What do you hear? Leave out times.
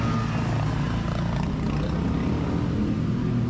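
A motor vehicle engine running steadily close by, with street traffic noise.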